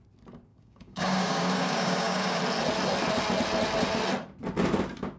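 Electric blade coffee grinder grinding toasted sesame seeds with salt: the motor starts about a second in, runs steadily with a low hum for about three seconds, then cuts off, followed by a few short bursts.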